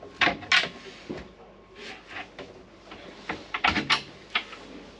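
Two sharp knocks under a second in, then a cluster of clicks and knocks near four seconds in as a cabin locker door is unlatched and swung open.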